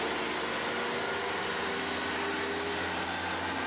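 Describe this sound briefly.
Diesel engine of a FAW JH6 tractor-trailer labouring up a steep grade.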